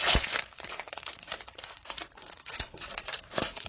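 Foil wrapper of a Score football trading-card pack being torn open and crinkled: a louder rip in the first half-second, then a scatter of short crackles as the wrapper is handled.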